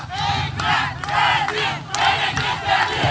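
Large outdoor rally crowd shouting and calling out, many voices overlapping, heard faintly.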